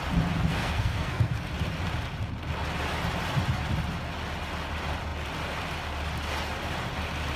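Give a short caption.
Torrential rain pouring down onto pavement and standing water, a loud steady hiss.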